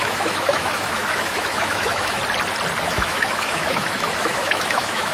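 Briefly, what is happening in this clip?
Running water: a stream trickling and splashing steadily, with many small droplet ticks.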